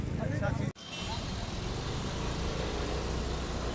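People talking close by for about a second, cut off abruptly, then steady outdoor street noise: a low rumble of road traffic.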